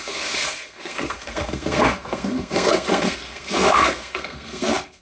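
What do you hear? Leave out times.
Packaging being handled during an unboxing: a series of irregular rustles and rubbing scrapes.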